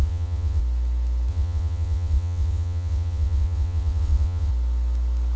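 Steady electrical mains hum: a loud low drone with a ladder of fainter steady overtones above it, unchanging throughout.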